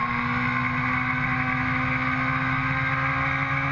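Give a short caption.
Sport motorcycle engine running at speed on track, with steady wind rush. The engine pitch sags and climbs slowly.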